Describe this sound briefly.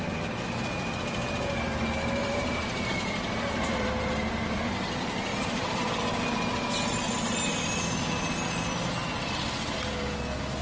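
Diesel engines of motor graders running on a dirt earthworks.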